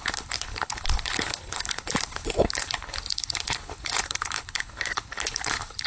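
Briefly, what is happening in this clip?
Plastic ice cream wrapper crinkling and tearing as gloved hands open it.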